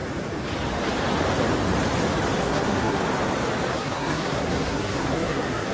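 Sea surf washing onto a sandy beach, a steady rush of noise that swells about half a second in.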